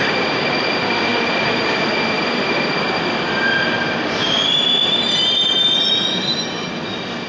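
Rusich metro train pulling into the station and braking to a stop: steady running noise with a held high whine, then high wheel and brake squeal from about four and a half seconds in, the loudest part. A short burst of noise comes near the end as the train halts.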